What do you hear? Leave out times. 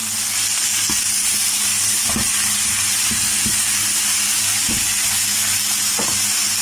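Bok choy stir-frying in oil in a hot pan: a steady sizzle, with scattered light knocks of a spatula against the pan as the greens are turned.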